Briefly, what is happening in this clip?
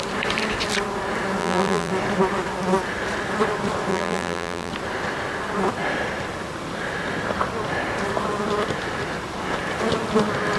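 Steady buzzing of flying insects, a slightly wavering drone that holds the whole time.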